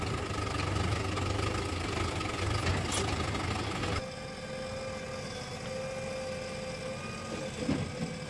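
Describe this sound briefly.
Swaraj 843 XM tractor's three-cylinder diesel engine running, heard from the driver's seat.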